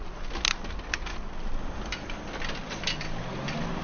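Bicycle rolling over brick paving, its parts rattling and clicking sharply every second or so over a steady low rumble. Near the end a motor vehicle's engine rises in pitch.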